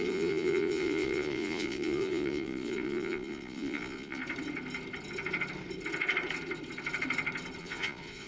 contact mic on babystay
the city, the country & me: july 8, 2011
Workum, The Netherlands, 8 July, 13:43